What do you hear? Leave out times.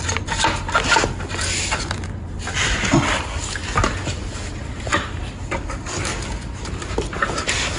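Handling noise of an electric scooter's plastic brake cable housing being fed through the deck and stem: rubbing and scraping with scattered clicks and knocks.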